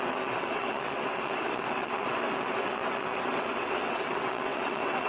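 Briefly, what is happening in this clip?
Horizontal boring mill running steadily, its spindle and faceplate turning a shaft as on a lathe: an even mechanical hum with one steady tone through it.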